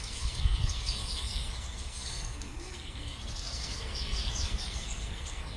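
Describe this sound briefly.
Small birds singing.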